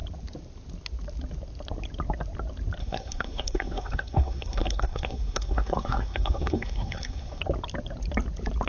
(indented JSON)
{
  "title": "Utena, Lithuania, ice study",
  "date": "2021-02-19 16:10:00",
  "description": "Tiny ice on a small river. Multichannel recording: omni, geophone, contact mics.",
  "latitude": "55.52",
  "longitude": "25.59",
  "altitude": "100",
  "timezone": "Europe/Vilnius"
}